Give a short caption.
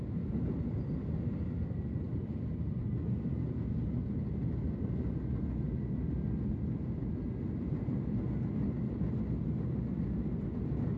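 Electric subway train pulling away and accelerating: the traction motors whine in several tones that glide steadily upward in pitch while the rumble grows louder.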